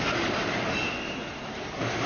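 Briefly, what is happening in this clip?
Double-stack intermodal freight cars rolling away around a curve.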